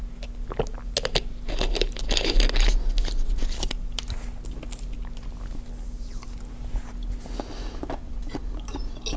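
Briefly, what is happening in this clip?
Close-miked eating: chewing with soft crunches and wet mouth clicks at irregular moments, over a faint steady hum.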